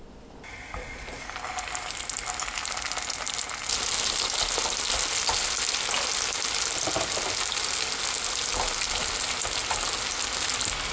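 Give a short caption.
Spring rolls shallow-frying in hot oil in a pan.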